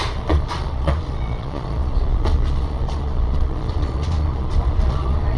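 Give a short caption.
Diesel engine of an Alexander Dennis Enviro500 MMC double-decker bus (Cummins L9 six-cylinder) idling at a stop, heard from the upper deck.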